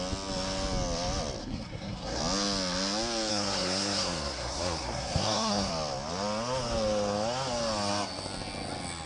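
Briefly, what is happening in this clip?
Small two-stroke motorcycle engine revved up and down over and over, its pitch rising and falling with each blip.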